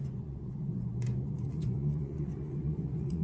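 A few faint, scattered clicks of metal circular knitting needle tips and bead stitch markers as stitches are worked, over a steady low hum.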